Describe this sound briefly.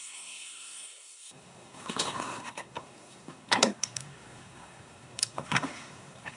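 Metalworking noises, with clicks, knocks and scraping of sheet metal.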